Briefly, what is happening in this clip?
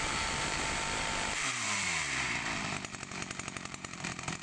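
A 33 cc two-stroke brush cutter engine starts after a few handling clicks and runs at idle.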